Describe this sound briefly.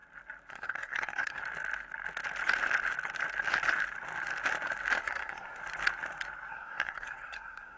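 Mountain bike riding over a rough dirt and gravel forest track, heard from a camera on the bike or rider: a steady rattling rumble of tyres and frame with many sharp knocks from bumps.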